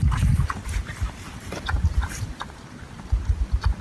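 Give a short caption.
A small dog gnawing on a stick among crinkly plastic sheeting.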